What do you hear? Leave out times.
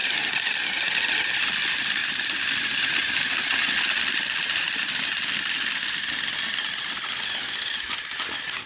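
Battery-operated TrackMaster toy train engines running, their small motors and plastic gears giving a steady rattling whir.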